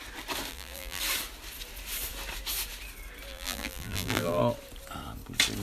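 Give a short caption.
Stiff plastic mesh damp-course sheet crinkling and rustling as it is handled and wrapped around a leek, with irregular small clicks and crackles.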